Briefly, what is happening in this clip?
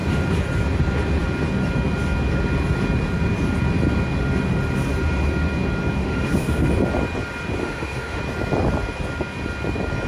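Union Pacific tank cars rolling past a grade crossing: a steady rumble and clatter of steel wheels on the rails, with the crossing bell ringing over it as a steady, pulsing high tone.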